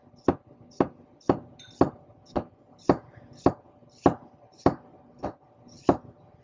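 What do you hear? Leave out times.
Kitchen knife slicing fresh ginger on a wooden cutting board.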